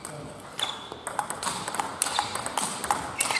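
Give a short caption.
Table tennis balls being struck by paddles and bouncing on the tables in fast, continuous rallies: a dense stream of sharp pinging clicks from more than one table at once.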